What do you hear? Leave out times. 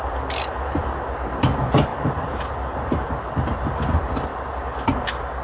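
Scattered clicks, clinks and light knocks of plastic dashboard parts and tools being handled in a stripped-out car interior.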